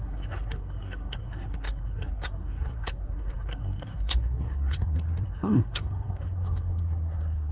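A man chewing a mouthful of freshly fried tapioca balls, with scattered small mouth clicks, over a steady low car-interior rumble. About five and a half seconds in there is a brief hummed "mm" from the eater.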